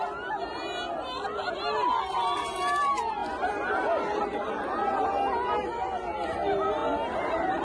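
A large crowd of many voices talking and calling out over one another.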